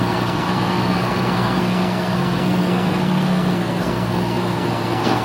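Bus engine idling: a steady low hum, with a brief knock near the end.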